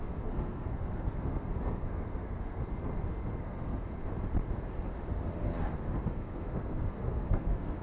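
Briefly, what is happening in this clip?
Riding a motorbike at speed: heavy wind rumble on the handlebar camera's microphone, with the bike's steady engine hum underneath.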